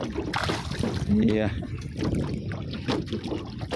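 A hooked fish splashing at the surface beside a small aluminium boat, with a few knocks about half a second in and a short shout about one and a half seconds in.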